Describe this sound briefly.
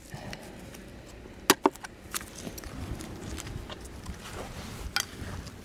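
Scattered clicks, taps and scrapes of a metal hive tool working on a wooden beehive.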